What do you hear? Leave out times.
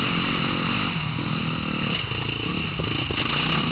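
Off-road motorcycle engine running under constantly changing throttle on rough ground, its pitch rising and falling over and over.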